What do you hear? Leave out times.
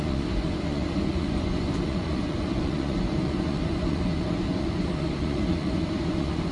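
Boeing 737-700's CFM56 jet engines running at taxi power, heard from inside the cabin: a steady hum over the rumble of the aircraft rolling along the taxiway and onto the runway.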